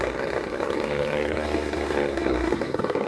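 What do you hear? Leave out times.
Ohlsson & Rice 0.85 hp two-stroke engine running continuously.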